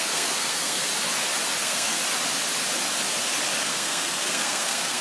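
Steady rushing of a tall waterfall falling into a rocky pool.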